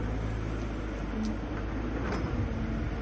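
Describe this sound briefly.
Caterpillar hydraulic excavator's diesel engine running steadily under load as its bucket pushes and rakes through brush, with irregular sharp cracks of branches snapping and breaking.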